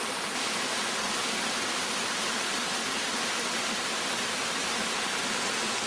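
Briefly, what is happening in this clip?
A waterfall's water rushing and splashing over rocks.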